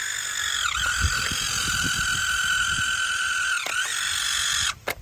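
MiNT InstantKon RF70's film-eject motor running with a steady high whine as it drives an Instax Wide print out of the camera. The pitch dips briefly twice, then the motor cuts off about four and a half seconds in, followed by a single click.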